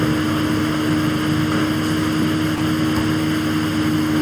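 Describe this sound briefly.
Steady hiss with a constant low electrical hum, unchanging throughout: background room tone with no other event.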